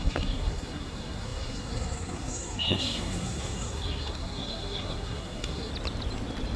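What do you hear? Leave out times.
Outdoor ambience at a fishing pool: small birds chirping on and off over a steady low rumble.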